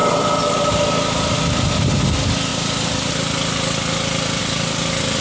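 Small-boat outboard motor idling steadily, with a brief louder low rumble about two seconds in.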